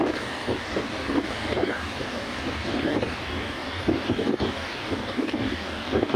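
Wind buffeting the microphone in irregular gusts on a moving ferry, over the steady low rumble of the ferry and the water churning in its wake.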